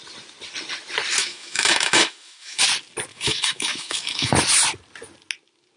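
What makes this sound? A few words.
paper packaging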